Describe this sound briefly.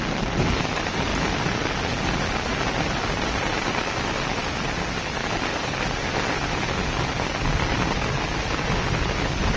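Heavy downpour of rain falling steadily, a dense, even hiss of drops on the surfaces.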